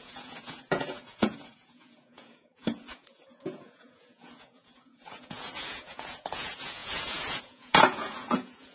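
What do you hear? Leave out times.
Palms rubbing a printed paper pattern flat onto a plywood sheet: dry swishing strokes of paper on wood in two long spells, with a few sharp taps.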